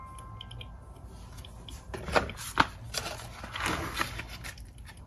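Paper coffee bag rustling and crinkling as it is handled and set down on the table, with two light taps about two and a half seconds in.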